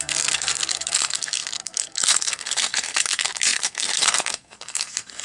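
Foil wrapper of a Pokémon Sun & Moon booster pack crinkling and tearing as it is ripped open by hand, in uneven bursts of crackle with a brief lull about four and a half seconds in.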